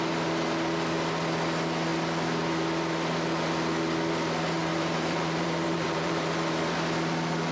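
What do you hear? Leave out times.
1966 Cessna 150's four-cylinder Continental O-200 engine and propeller droning steadily in flight, heard from inside the cabin.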